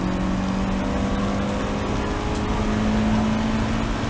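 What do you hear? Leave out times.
Seat Leon race car engine under hard load, heard from inside the car.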